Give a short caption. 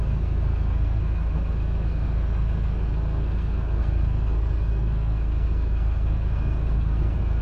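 Boat engine idling steadily, with a few sharp clicks scattered over the top.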